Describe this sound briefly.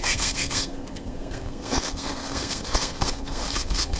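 A stiff-bristled brush scrubbing the soldered side of a power-supply circuit board clean in quick back-and-forth strokes.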